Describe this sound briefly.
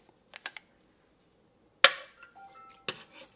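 Kitchen handling clatter: scattered knocks and clinks of a plate, utensils and a microwave drawer as a sandwich is put together.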